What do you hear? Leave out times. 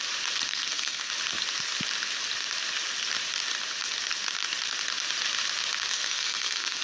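Flooded creek in spate: fast, muddy floodwater rushing and churning past tree trunks, giving a steady, crackling hiss.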